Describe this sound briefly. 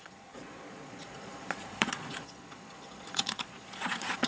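Irregular small clicks and taps of the plastic and metal parts of a Nikon Coolpix S7000 compact camera being handled and fitted together during reassembly.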